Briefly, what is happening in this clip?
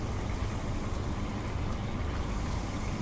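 Butter sizzling steadily as it melts and foams in a hot frying pan, stirred with a wooden spatula.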